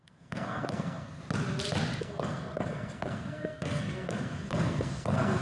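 A basketball being dribbled on a hard gym floor, bouncing about twice a second with a ringing echo after each bounce, starting just under half a second in.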